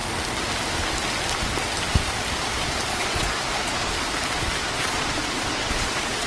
Union St, Newcastle upon Tyne, UK - Ouseburn/City Stadium
Walking Festival of Sound
13 October 2019
Sound of train and rain